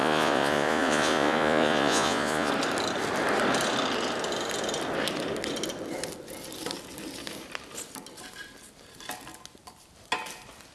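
Forge blower driving air into the coal forge fire: a steady rushing with a low hum that fades away over several seconds, leaving faint crackles and ticks from the burning fire.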